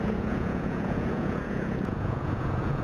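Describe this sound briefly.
Road traffic in floodwater: vehicle engines running over a steady wash of noise.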